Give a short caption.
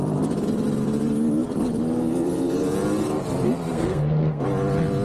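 Motocross dirt bike engine running hard, revving up and down, its pitch rising and dropping several times.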